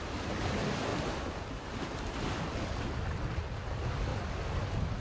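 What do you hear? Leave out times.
Lake waves washing and breaking over ice-coated shore rocks in surging swells, with wind buffeting the microphone as a low rumble.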